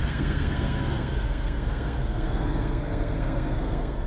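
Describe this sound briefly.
Heavy diesel earthmoving machinery running.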